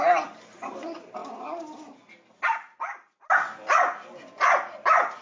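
Yorkshire terrier barking at a parrot: one loud bark right at the start, then a run of about six short, sharp barks, roughly two a second, through the second half.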